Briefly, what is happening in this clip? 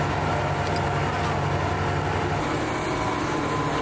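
Diesel engine of a mobile truck crane running steadily while it hoists concrete wall panels.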